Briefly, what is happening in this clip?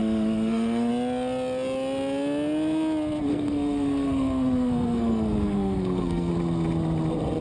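Motorcycle engine running under way, its pitch climbing and falling again and again as the throttle is opened and eased off.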